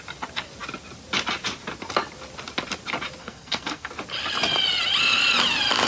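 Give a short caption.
Cordless drill boring holes through a steel R-panel roofing sheet.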